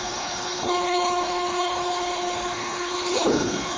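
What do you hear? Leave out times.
Hydraulic power unit of a Birmingham VH-series hydraulic sheet-metal folding machine running with a steady whine.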